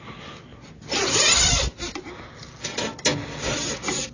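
Rustling and scraping from a hand working among engine wiring and metal pipes, in irregular short bursts, the loudest lasting nearly a second about a second in. No engine is running.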